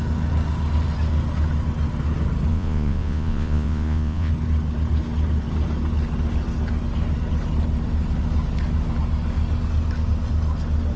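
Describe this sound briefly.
Steady low drone of an engine or motor running, with a few faint clicks over it.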